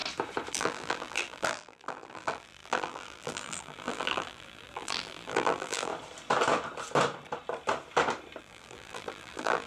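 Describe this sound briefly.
Hard plastic pieces of a dog treat puzzle board clacking and knocking as a dog noses and paws at its pegs and drawers on a wooden floor: irregular clicks and clatters.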